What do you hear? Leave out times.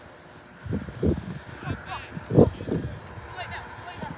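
Players' shouts carrying across an open field.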